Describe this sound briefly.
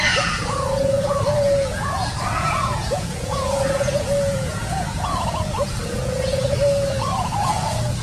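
Spotted dove cooing.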